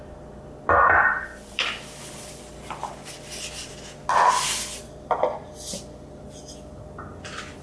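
Glass storage jar and paper flour bag being handled on a stone counter: a knock about a second in, then crinkling of the paper bag as flour is poured from it into the jar, with a few lighter knocks and a click near the end.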